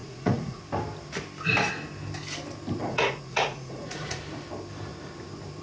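Light knocks and clatters of things being handled on a kitchen countertop, half a dozen in the first four seconds, with two sharp clicks about three seconds in, over a faint steady hum.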